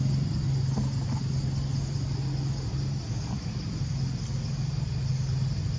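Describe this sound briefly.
Steady high-pitched insect chorus, typical of cicadas in tropical forest, running without a break over a steady low hum, with a few faint ticks and rustles.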